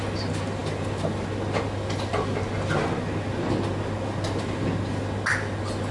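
Room tone of a quiet lecture room: a steady low mechanical hum with scattered small clicks and taps, and one sharper click about five seconds in.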